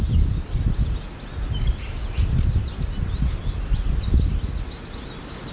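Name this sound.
wind and goldfinches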